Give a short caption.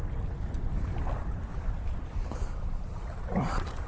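Wind buffeting the microphone in a steady low rumble, with small waves lapping at the shoreline.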